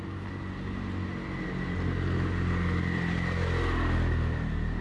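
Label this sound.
vehicle engine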